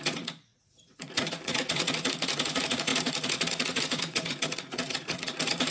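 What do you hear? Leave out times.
A sewing machine stitches rapidly with a fast, even clatter, sewing an elastic ear strap onto the edge of a cloth face mask.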